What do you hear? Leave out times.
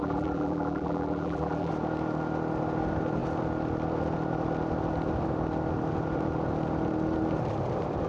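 Motorcycle engine running while riding along a road, with wind and road noise.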